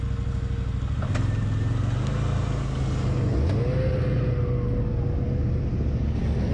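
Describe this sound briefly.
Motor-vehicle engines close by.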